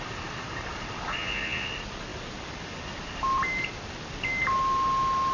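Shortwave SDR receiver audio on the 40-metre band: faint band hiss, then a carrier heard as a whistling beat tone that jumps up and down in pitch in steps as the receiver is tuned, then holds on one steady tone for the last second or so.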